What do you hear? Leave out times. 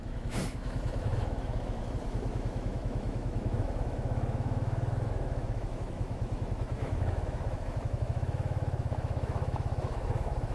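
Motorcycle engine running steadily while riding a rough gravel track.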